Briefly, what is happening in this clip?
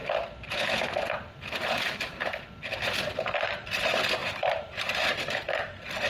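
Wooden fortune sticks clattering in their cylinder as it is shaken to draw a fortune stick: a fast, uneven rattle in two long runs.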